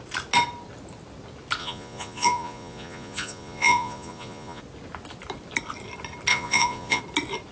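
Metal spoon clinking against a glass bowl of ramen broth with short ringing taps: three louder clinks in the first four seconds, then a quicker run of lighter clinks near the end.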